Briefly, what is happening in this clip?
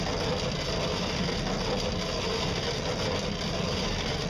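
Steady rushing noise of a small solar- and pedal-powered boat under way on choppy water, with a faint high steady tone.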